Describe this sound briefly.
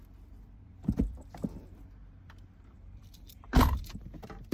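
Inside a Toyota car cabin.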